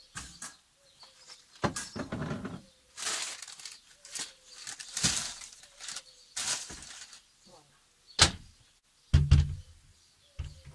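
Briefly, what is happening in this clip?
Stainless steel cooking pots being taken out of low storage and set on a kitchen counter.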